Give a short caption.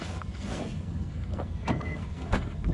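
Steady low road and tyre rumble inside the cabin of a Hyundai Ioniq Electric at highway speed. There is no engine sound, only tyre and wind noise.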